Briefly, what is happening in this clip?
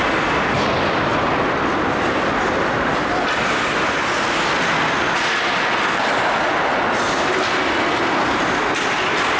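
Ice hockey being played in a rink: a steady rush of skates scraping the ice, with occasional knocks of sticks and puck.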